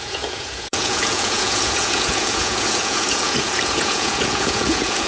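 Pot of curry simmering, bubbling and crackling steadily. About half a second in it suddenly gets louder; before that it is quieter, with a few small clicks as a jar lid is twisted open.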